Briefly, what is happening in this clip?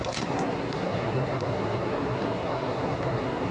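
Steady rushing of flowing river water.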